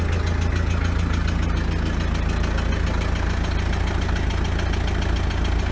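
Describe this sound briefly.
Mercedes-Benz W124 200D's four-cylinder diesel (OM601) idling steadily.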